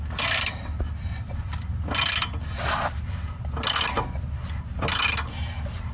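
A 3/8-inch drive ratchet wrench turning the nut of a homemade all-thread bushing press by hand, its pawl clicking in short bursts about once every second or so as the handle is swung back between pulls.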